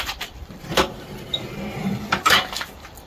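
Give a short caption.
Irregular metal clicks and clunks from a Craftsman lawn tractor's mower deck linkage being handled as the deck is lowered.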